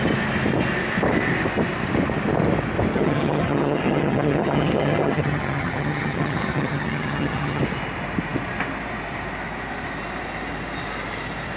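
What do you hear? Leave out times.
Clear plastic application film rustling and crackling as it is peeled and pulled off vinyl sticker lettering.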